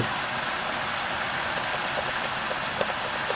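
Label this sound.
frying pan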